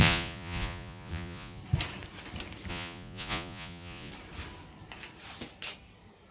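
Wire shopping trolley rattling as it is pushed over a shop floor: irregular clacks and knocks, loudest in the first couple of seconds and growing fainter toward the end.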